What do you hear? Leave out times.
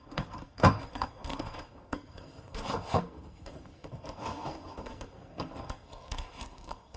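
Roll-top aluminium slat table surface being handled and clipped onto the aluminium frame of a camping kitchen table: quiet rattling and rubbing of the slats.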